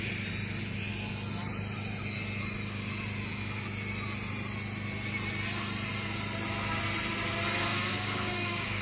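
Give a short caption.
Heavy-lift electric quadcopter (60+ lbs thrust) lifting off and climbing, its motors and propellers giving a steady whirring hum with a high whine on top that grows a little louder.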